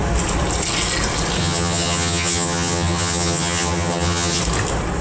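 Hot water poured from a steel kettle into a bowl, a steady splashing pour that stops about five seconds in.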